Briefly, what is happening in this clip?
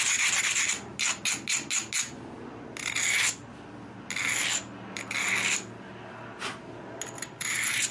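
Abrader stone scraped back and forth along the edge of a stone biface, grinding the edge to set up strong, heavy platforms for pressure flaking. The strokes come in runs: some long and continuous, others short and quick, with brief pauses between.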